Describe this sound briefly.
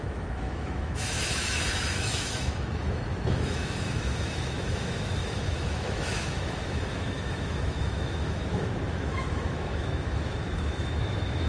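Freight train of autorack cars rolling past on a curve: a steady rumble of wheels on the rails.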